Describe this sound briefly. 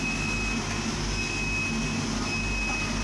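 Overhead transfer wagon of a single-wagon vat phosphating line travelling on its rail with a loaded rack of parts: a steady machine hum with a constant high whine.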